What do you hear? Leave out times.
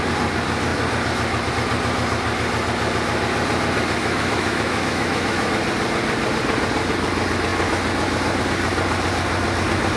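2007 Yamaha Royal Star Midnight Venture's V4 engine, fitted with an aftermarket exhaust, idling steadily.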